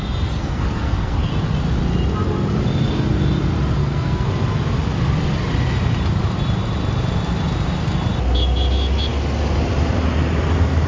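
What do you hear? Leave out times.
Heavy, slow-moving city road traffic: the mixed engines of auto-rickshaws, scooters, motorcycles and cars running in a steady rumble.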